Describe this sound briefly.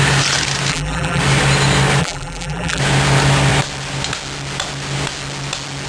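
ST3-F survival knife's blade chopping into wood: sharp knocks at irregular intervals.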